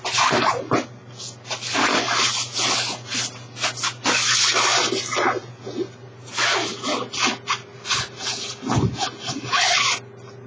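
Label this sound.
jacket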